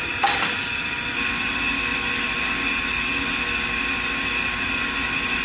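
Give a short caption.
Compressed air hissing steadily from a leak-down test on cylinder 4A of a Jaguar V12, escaping out through the exhaust on the other side. Air coming out of the exhaust is the sign of a leaking exhaust valve, and the cylinder is not holding pressure.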